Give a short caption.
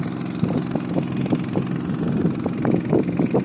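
Motocross bike engine running steady, with louder crackly stretches that come and go.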